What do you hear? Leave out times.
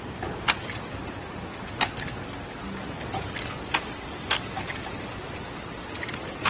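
Flow-wrap packing machine for cereal bars running.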